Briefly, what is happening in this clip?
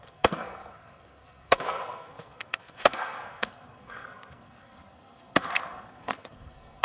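Axe chopping into the block of a springboard-chop pole.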